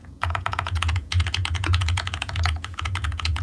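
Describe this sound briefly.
Continuous fast typing on a custom mechanical keyboard: lubed Mashmellow R4 switches on a brass plate in a leaf-gasket, Viton O-ring mounted case with Leopold keycaps. Keystrokes clack in a dense stream, with a few brief pauses.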